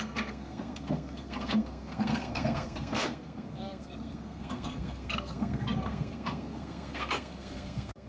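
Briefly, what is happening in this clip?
Tracked hydraulic excavator's diesel engine running steadily while it digs silt out of a concrete canal, with occasional sharp knocks. People talk over the engine noise throughout.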